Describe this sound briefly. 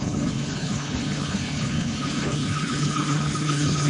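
Kubota L5018 tractor's diesel engine running steadily under load at one even pitch, driving a rotary tiller through dry soil.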